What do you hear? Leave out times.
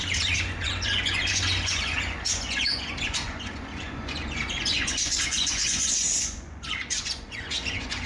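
A flock of caged budgerigars chattering, a continuous jumble of overlapping chirps and squawks.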